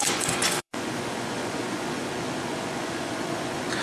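A few light clinks of glass jars and metal lids being handled, then an abrupt cut to faint, steady room tone.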